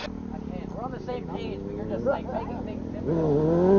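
Sport motorcycle engine accelerating, its pitch climbing steadily and getting louder from about three seconds in, as a rider sets up a wheelie.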